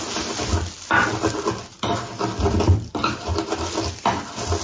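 Pestle pounding in a small ceramic bowl: repeated dull thumps with a few sharper knocks, the loudest about a second in.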